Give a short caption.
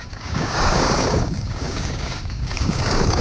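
Wind rushing over the microphone during a fast ski descent, with skis hissing and scraping over packed snow in swells that rise and fall with each turn.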